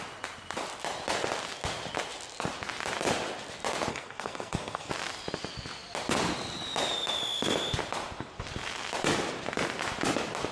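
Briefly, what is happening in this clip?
Fireworks going off in a continuous barrage: many bangs and crackling pops in quick succession.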